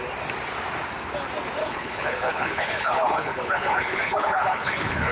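Indistinct voices talking through the middle, over a steady background noise of radio-controlled racing cars running on the track.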